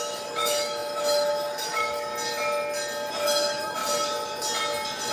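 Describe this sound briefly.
Temple bells rung continuously for the aarti.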